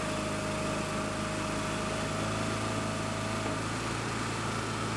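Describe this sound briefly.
The small gasoline engine of a 2007 Boxer 320 ride-on compact track loader running steadily.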